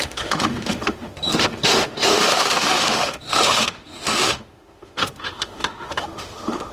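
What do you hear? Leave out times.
Cordless power tool whirring, spinning a bolt out of the ABS pump mounting.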